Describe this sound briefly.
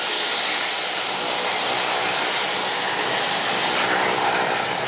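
Airbus H145 air-ambulance helicopter in flight after take-off, its turbines and rotor giving a loud, steady whine and rush as it climbs away overhead.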